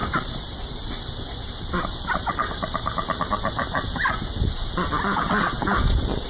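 White domestic duck quacking in short bursts, with a fast run of rapid quacks in the middle.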